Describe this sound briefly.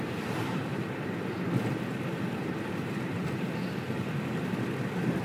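Steady road and engine noise of a moving car, heard from inside its cabin.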